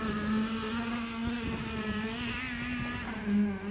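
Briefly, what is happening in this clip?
Concrete poker vibrator running with a steady high hum while it is pushed into wet concrete.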